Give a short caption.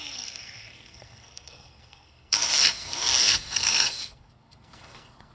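Pneumatic cutoff wheel cutting steel guy-wire strand.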